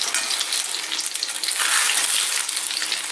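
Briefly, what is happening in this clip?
Egg-dipped wafer and chicken-mince patties frying in sunflower oil in a stainless steel pan: a steady sizzle with many small crackling pops.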